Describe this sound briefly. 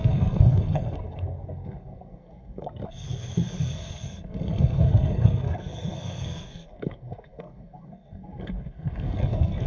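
Scuba diver breathing through a regulator, heard through the camera's underwater housing. Each breath is a hissing inhale.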